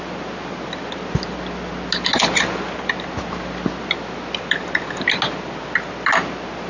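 Computer keyboard keys being typed: a quick run of clicks about two seconds in, then scattered single keystrokes, with a louder key press about six seconds in.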